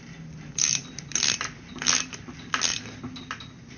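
Ratcheting torque wrench tightening a stem faceplate bolt toward 5 Nm: four short bursts of ratchet clicks, roughly two-thirds of a second apart, as the handle is swung back and forth.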